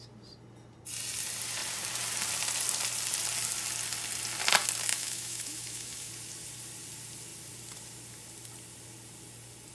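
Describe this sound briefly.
Hot oil poured from a saucepan over chili flakes and sliced green chilies in a bowl.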